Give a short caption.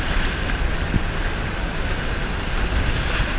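Small sailboat under way in choppy water: a steady rush of water along the hull and spray, with wind buffeting the microphone.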